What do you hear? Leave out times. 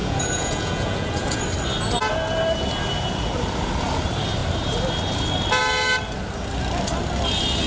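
Busy street crowd: many people talking over road traffic, with vehicle horns honking in short, repeated toots throughout.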